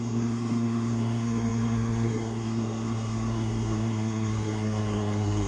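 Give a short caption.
80cc motorbike engine running under way.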